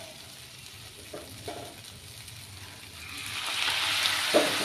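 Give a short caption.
Masala-coated taro cubes frying in mustard oil in a non-stick wok on low heat, a quiet sizzle with a few light clicks.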